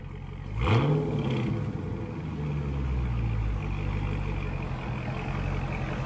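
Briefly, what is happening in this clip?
Dodge Charger Scat Pack's 6.4 L HEMI V8 idling through an aftermarket exhaust.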